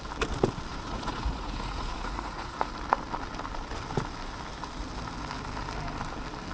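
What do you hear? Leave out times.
Teverun Blade GT II electric scooter being ridden: steady tyre and road noise with a faint motor hum.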